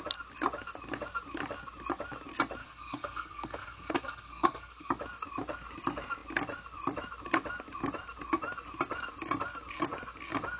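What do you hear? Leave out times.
Homemade Stirling engine built from two Pringles tubes, with a gravity-driven displacer hung on cotton thread, running at about 100 rpm.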